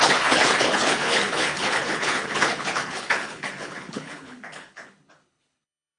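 Audience applauding, the clapping thinning out to a few scattered last claps before cutting off suddenly about five seconds in.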